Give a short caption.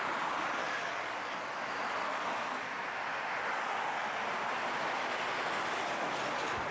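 Steady rushing vehicle and traffic noise of travel past steel truss bridges.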